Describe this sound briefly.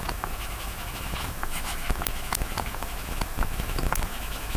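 Pen stylus scratching and tapping on a drawing tablet in short handwriting strokes.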